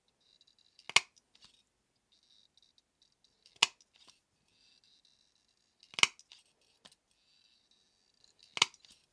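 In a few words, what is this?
hole punch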